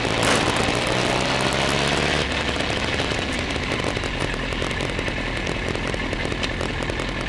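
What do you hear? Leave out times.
Motorcycle engines running in a slow group ride, heard from onboard a motorcycle. The engine note rises and falls a couple of times as the bikes speed up and ease off, with a few short knocks.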